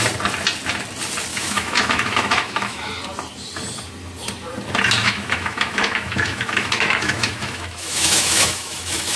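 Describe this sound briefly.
Thin plastic bags rustling and crinkling while handfuls of small frozen mantı dumplings are scooped into them off a metal tray, the hard frozen dumplings clicking and rattling against the tray and each other.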